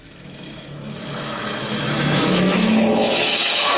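Strings inside a grand piano being rubbed and scraped, a rasping noise that swells over about three seconds to its loudest near the end, with low string tones ringing under it.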